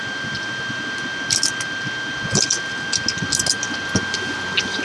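Scattered light clicks and rustles of paintbrushes being handled and sorted while a fine-line brush is searched for, over a faint steady high whine.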